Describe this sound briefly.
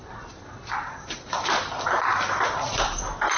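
Table tennis ball clicking off paddles and the table: a few scattered hits and bounces early on.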